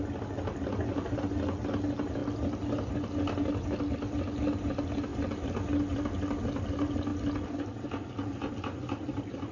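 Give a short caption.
Hand-cranked metal meat grinder churning soft jelly, a wet squelching and crackling as it is forced through the perforated plate, over a steady low hum.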